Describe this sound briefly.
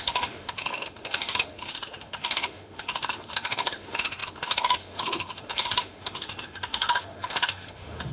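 Hand come-along ratchet being cranked: a long run of sharp metallic clicks with a ringing tone as the pawl skips over the gear, winching a tipped boat off a piling.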